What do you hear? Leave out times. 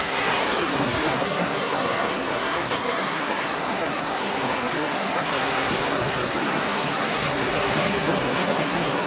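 Sea waves washing.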